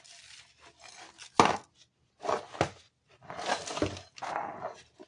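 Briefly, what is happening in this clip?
Pringles cardboard cans handled on a wooden surface: several bursts of knocking and scuffing as a can is put down on its side.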